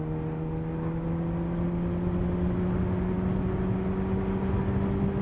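Suzuki Hayabusa's inline-four engine pulling steadily in one gear, its pitch rising slowly as the bike gathers speed, over wind and road noise.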